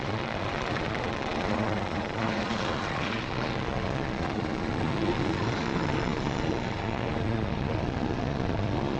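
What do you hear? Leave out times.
Royal Navy Lynx helicopters flying a display pass, with the steady noise of their rotors and turbine engines over a constant low hum.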